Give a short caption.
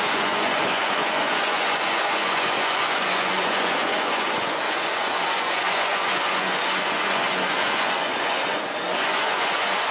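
Small jet boat's engine running at speed under way, with the hiss of water spray off the hull.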